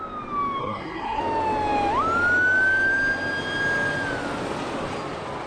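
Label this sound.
siren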